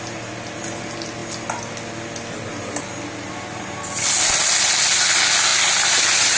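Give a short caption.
Kheksa (spiny gourd) slices frying in oil in a kadai: a low sizzle with clinks and scrapes of a slotted spoon against the pan and a steel bowl.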